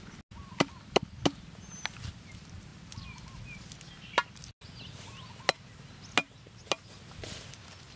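Large kitchen knife chopping on a wooden log used as a chopping block: about seven single sharp chops at uneven intervals, as banana blossom and red chillies are cut.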